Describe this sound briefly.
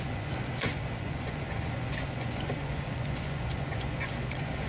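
Hands working cables and connectors inside a desktop PC case.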